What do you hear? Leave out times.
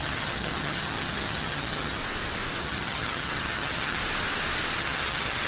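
Steady, dense rainfall.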